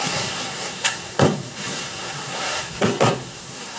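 A few faint, sharp clicks or taps, in two pairs about a second in and about three seconds in.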